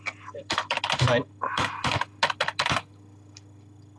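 Typing on a computer keyboard: a quick, irregular run of keystroke clicks that stops about three seconds in, with a short spoken 'Nein' among them.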